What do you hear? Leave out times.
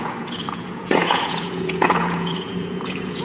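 Tennis balls struck by rackets and bouncing on a hard court during a baseline rally.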